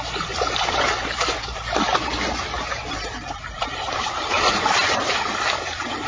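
Shallow muddy water sloshing and splashing as a baby elephant rolls and kicks in it: a continual run of small splashes that swells and fades.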